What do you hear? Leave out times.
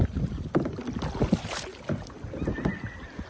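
Paddle strokes splashing in river water, with wind rumbling on the microphone.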